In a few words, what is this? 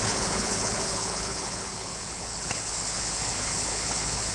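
insects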